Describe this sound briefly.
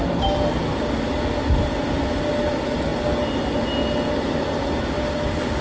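Subway station ambience.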